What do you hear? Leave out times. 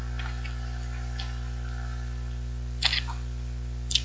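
Biting off and chewing a 21-grain chocolate bar: faint chewing with small clicks.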